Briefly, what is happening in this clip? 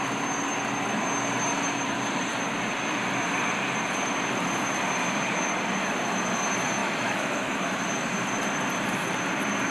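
Boeing Jetfoil 929-115's gas turbines running as it passes foilborne: a steady high whine over an even rushing noise.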